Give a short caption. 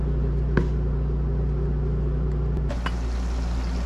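Steady kitchen background noise, a hiss over a low hum, broken by a few short clicks and knocks.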